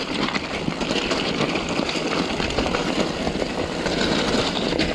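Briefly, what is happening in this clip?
Mountain bike rolling down a rocky track of loose stones: tyres crunching over rocks and the bike rattling, with many small knocks and clicks.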